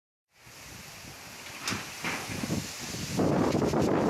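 Wind buffeting and handling noise on a phone's microphone outdoors, with a sharp click about two seconds in, growing much louder and rougher near the end as the phone is moved.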